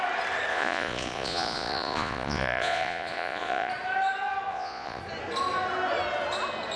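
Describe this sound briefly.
Live basketball game in a gymnasium: the ball bouncing on the hardwood court and sneakers squeaking, over players' and spectators' voices calling out, all echoing in the hall.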